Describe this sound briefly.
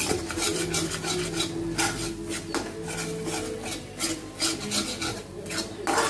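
Steel spoon stirring and scraping a thick masala paste around a metal kadhai, with irregular scrapes and light knocks against the pan. The ground masala is being roasted in oil on a low flame until the oil separates.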